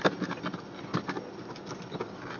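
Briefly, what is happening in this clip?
Irregular clicks and light clatter as a CTEK Multi XS 3600 battery charger's metal casing, wiring and circuit boards are handled and pulled apart.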